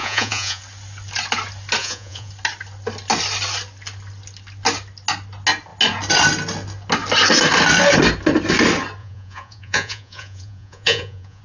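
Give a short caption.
A metal spoon stirring chopped vegetables in a stainless steel pot.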